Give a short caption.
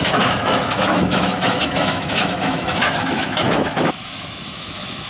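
Tractor-drawn stone-picking machine at work, with a dense clattering rattle close by. After a sudden cut, the Tümosan tractor's diesel engine runs steadily and grows slowly louder as it draws near.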